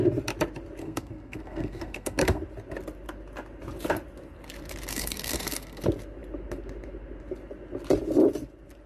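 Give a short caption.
Plastic packaging crinkling and rustling in the hands.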